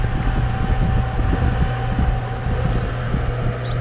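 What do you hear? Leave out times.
A small engine droning steadily with a thin whine above it, wind rumbling on the microphone.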